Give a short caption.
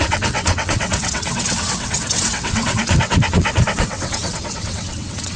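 Dog panting fast and evenly while it works at a burrow hole.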